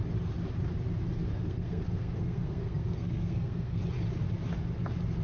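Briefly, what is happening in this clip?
A steady low hum, with a few faint light knocks from a wooden spurtle scooping creamy pasta out of the pot onto a plate.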